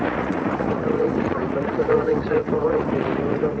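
Race commentator's voice over a public-address loudspeaker, heard from a distance and indistinct, with wind noise on the microphone.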